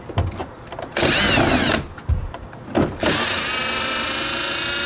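Cordless drill/driver backing out two Phillips screws, the electric motor whining in two runs: a short one about a second in with its pitch shifting, then a longer steady run from about three seconds in. Small clicks of the bit on the screws come between.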